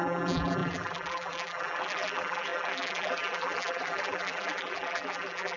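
Audience applauding steadily in a crowd. The held chord of a band breaks off just under a second in.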